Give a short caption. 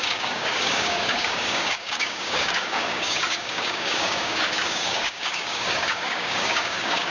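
Automatic blister packing and cartoning line running, a steady dense clatter of machinery with many small clicks.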